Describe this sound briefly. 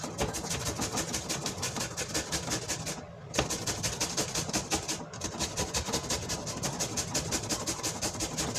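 Green papaya being grated by hand on a flat metal grater into an aluminium pot: quick, rhythmic scraping strokes.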